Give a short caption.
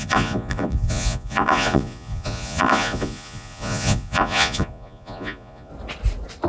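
Kitchen knife slicing a beetroot into rounds on a wooden cutting board.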